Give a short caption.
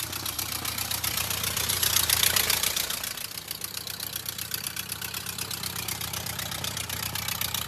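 1928 Ford Model A's four-cylinder flathead engine running as the car drives along, with a steady low note of rapid firing pulses.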